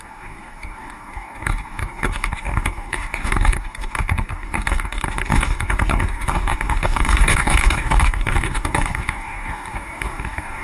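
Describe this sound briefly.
Mountain bike riding over rough dry dirt trail, heard from a camera mounted on the rider.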